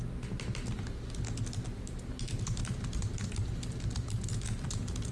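Typing on a computer keyboard: a run of irregular key clicks, several a second, over a steady low hum.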